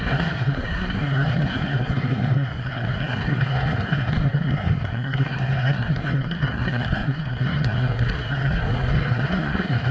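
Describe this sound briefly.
Heavy rain beating on a car's windshield and roof while driving through a thunderstorm's rain core, over the car's steady low road noise.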